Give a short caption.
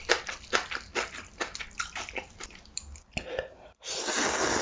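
Close-miked eating of instant ramen.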